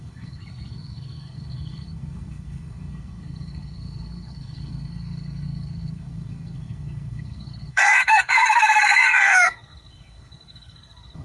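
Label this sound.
rooster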